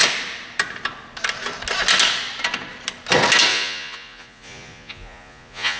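Sharp metallic clicks and knocks of tools working on bolts under a lifted car, as they are tightened with a torque wrench set to 100 Nm. The loudest come in clusters about two and three and a half seconds in.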